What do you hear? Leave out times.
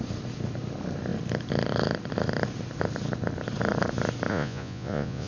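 Domestic cat purring very loudly and continuously while being petted, the purr swelling and fading in repeated waves.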